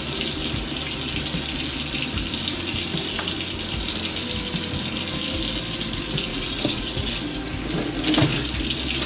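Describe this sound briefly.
Kitchen sink tap running steadily, water splashing into the sink.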